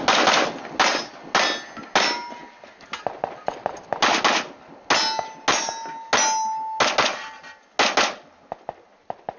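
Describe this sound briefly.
Handgun fired in rapid strings, with steel targets clanging and ringing briefly when hit.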